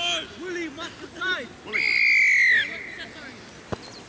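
Voices calling out, then a single long referee's whistle blast for the kickoff, the loudest sound here, falling in pitch. A sharp knock follows near the end.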